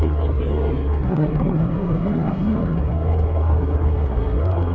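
Motorcycle at steady highway speed in the rain: a constant low engine and road drone with a hiss of tyres and spray on the wet road while it passes trucks.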